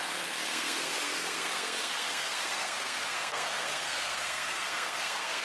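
Boeing 737 Next Generation's CFM56 jet engines on final approach, a steady rushing noise with a faint low hum underneath.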